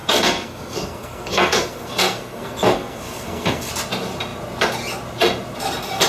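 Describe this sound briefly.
Irregular metal clicks and knocks from a sliding glass shower door's metal top support bar being handled and seated into its wall end caps.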